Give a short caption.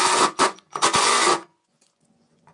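Ridgid 12-volt cordless driver spinning screws into wood in two bursts.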